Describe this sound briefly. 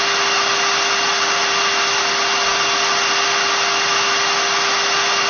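Vacuum cleaner running steadily: a constant motor whine over a loud, even rush of air, with no change in speed.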